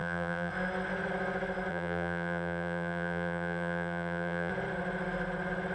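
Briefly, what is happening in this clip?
Electric motors and propellers of a multirotor drone, heard from the camera it carries: a steady, loud whine made of several tones.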